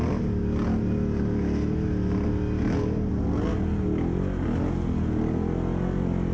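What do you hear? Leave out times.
ATV engine running loud and close, its pitch wavering up and down with the throttle.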